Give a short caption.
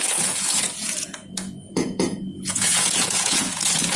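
A few sharp clinks of a metal teaspoon against a ceramic mug.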